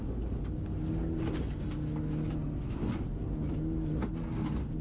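In-cabin sound of a 2008 Mitsubishi Lancer Evolution X rally car at speed on a gravel stage: its turbocharged 2.0-litre four-cylinder engine runs loud and fairly steady, with scattered knocks and rattles from the rough gravel road.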